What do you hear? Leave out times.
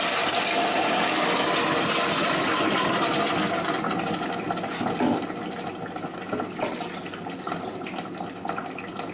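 Chorizo and onion sizzling hard in a stainless steel pot as the splash of white wine boils off.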